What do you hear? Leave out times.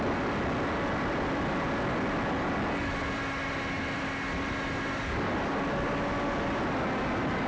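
Loud wind rush over a small camera microphone on an electric RC plane in flight.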